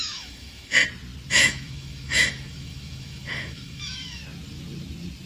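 Kitten mewing in high, thin calls: a drawn-out rising-and-falling mew at the start, then several short, sharp squeaks less than a second apart, and another drawn-out mew a little past three and a half seconds in.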